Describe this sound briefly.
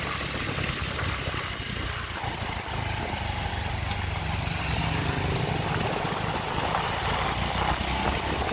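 Motorbike engine running at riding speed, with wind rushing over the microphone.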